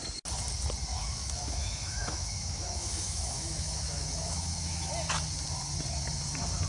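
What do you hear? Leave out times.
Steady high-pitched drone of insects.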